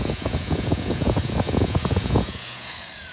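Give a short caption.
Power-tool wire wheel scrubbing old finish and grime off metal roof-rack parts, in several bursts.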